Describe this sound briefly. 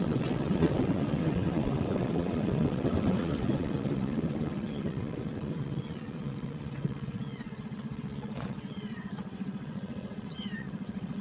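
Motorcycle engine running steadily while riding along a road, with road noise.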